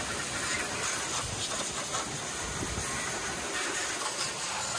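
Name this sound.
water spray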